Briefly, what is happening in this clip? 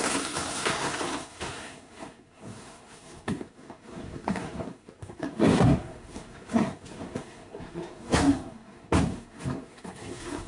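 Cardboard rustling and scraping as a boxed item is worked out of a cardboard shipping box.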